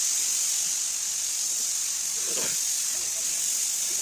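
Gravity-feed air spray gun hissing steadily as it sprays primer-surfacer onto a car bonnet.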